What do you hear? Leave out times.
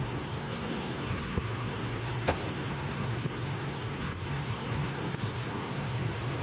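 Chopped onion, chili and carrot sizzling in a stainless steel wok with a steady high hiss, while a spatula stirs and scrapes them.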